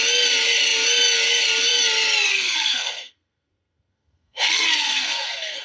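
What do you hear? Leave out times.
A hand-crank generator whining as its crank handle is turned.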